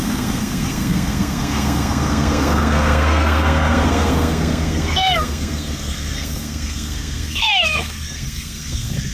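Tabby cat meowing twice, two short falling meows just past halfway and again near the end, the second louder. A low rumble swells before the first meow.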